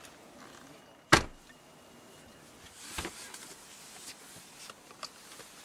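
Rear door of a Mercedes-Maybach S600 shutting with one solid thud about a second in, followed by a smaller knock a couple of seconds later and a few light clicks.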